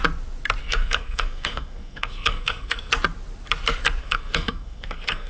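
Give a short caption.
Mechanical keyboard with unlubed Everglide Red 67g linear switches fitted with switch films and white PBT keycaps, typed on in a no-talking typing test.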